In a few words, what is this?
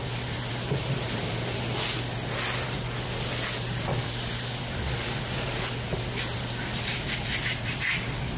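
tap water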